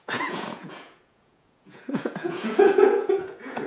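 A man laughing: a short breathy outburst about a third of a second in, then continuous laughter from about two seconds on.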